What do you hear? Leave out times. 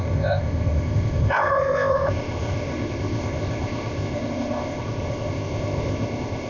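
A dog yapping several times in quick short barks.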